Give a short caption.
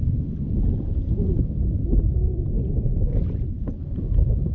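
Wind buffeting an open microphone, a steady low rumble, with a few faint clicks over it.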